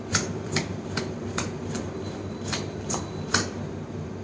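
A deck of playing cards being overhand-shuffled by hand. Small packets drop from one hand to the other, giving about eight soft, quick slaps, roughly two a second, with a short pause near the middle.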